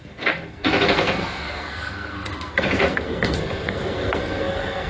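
Shonan Monorail suspended car heard from inside the cab. It is quiet at first, then the running noise sets in suddenly about half a second in, with scattered clicks and rattles and a faint steady whine near the end.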